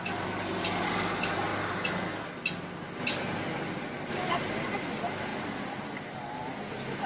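Outdoor stall background: a low steady hum that drops away about two and a half seconds in, with scattered light clicks and rustles from plastic bags and fruit being handled.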